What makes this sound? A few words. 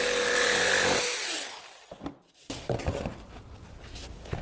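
jigsaw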